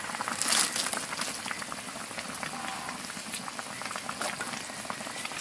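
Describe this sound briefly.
A pot of food boiling, a steady bubbling hiss with scattered sharp crackles and pops.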